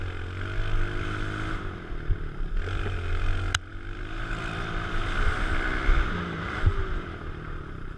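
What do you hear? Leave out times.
Kawasaki KLX110 pit bike's four-stroke single-cylinder engine revving as it is ridden round a dirt track, its pitch rising and falling with the throttle over and over.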